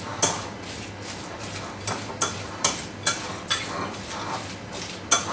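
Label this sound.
fork and bowl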